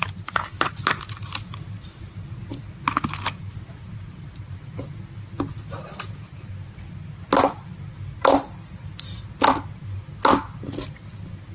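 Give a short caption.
Clear slime pulled and pressed by hand, sticky and crackling with scattered sharp clicks and pops.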